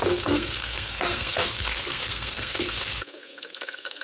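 Boneless chicken pieces sizzling in hot oil in a nonstick frying pan on high heat, with a wooden spatula stirring and knocking against the pan a few times. About three seconds in the sizzle drops to a quieter hiss.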